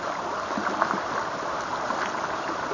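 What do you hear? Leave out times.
River water flowing over a shallow, rippling stretch: a steady rush of water.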